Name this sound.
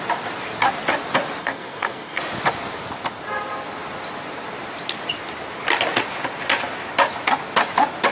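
skateboard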